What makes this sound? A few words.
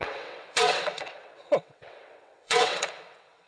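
pistol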